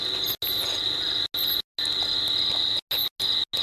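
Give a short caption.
Crickets trilling in a steady, high-pitched night chorus. The sound cuts out briefly many times.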